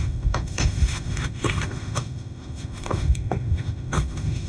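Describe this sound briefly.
Flexible silicone mold being flexed and peeled off a cast resin piece that is not yet fully cured: irregular rubbery crackling, squeaks and small clicks.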